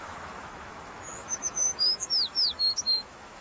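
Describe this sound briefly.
A songbird singing.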